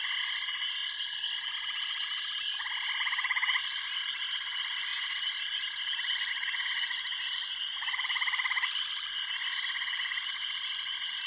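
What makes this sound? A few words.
frogs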